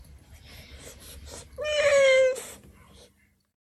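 A domestic cat meowing once about two seconds in: a single long call, falling slightly in pitch.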